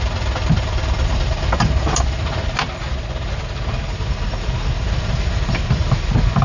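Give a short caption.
Sharp plastic clicks and knocks from a car's instrument cluster being handled and pushed into its dashboard housing.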